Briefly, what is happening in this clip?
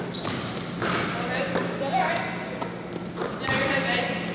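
Basketballs bouncing on a hardwood gym floor.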